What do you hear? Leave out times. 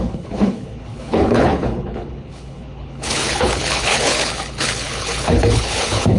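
Cardboard box and plastic packaging being handled while a cookware set is unpacked: a few knocks and bumps of cardboard.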